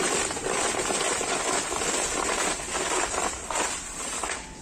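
Footsteps on a concrete floor at a walking pace of about two steps a second, with light crackle, stopping about four seconds in.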